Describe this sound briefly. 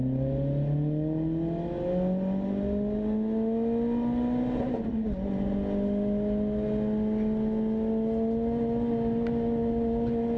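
Renault Clio RS track car's engine pulling hard at full throttle, heard inside its stripped, roll-caged cabin.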